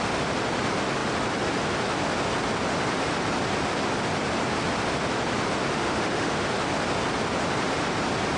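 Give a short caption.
Waterfall rushing: a steady, unchanging roar of falling water.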